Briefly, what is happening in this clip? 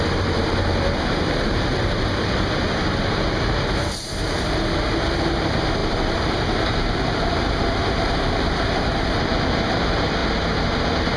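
Automatic car wash running: a loud, steady rushing noise of spray and machinery in the wash bay.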